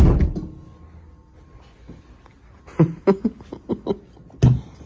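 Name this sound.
knock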